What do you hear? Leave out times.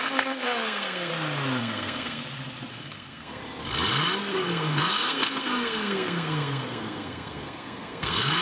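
2013 SRT Viper's 8.4-litre V10 running hard with rising and falling pitch.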